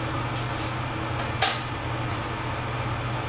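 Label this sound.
dishes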